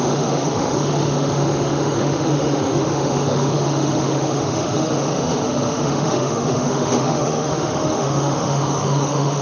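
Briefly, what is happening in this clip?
Heavy diesel engine of earthmoving machinery running steadily at a constant speed.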